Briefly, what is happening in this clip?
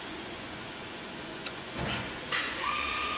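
Feeler VMP-40A CNC vertical machining center starting its program.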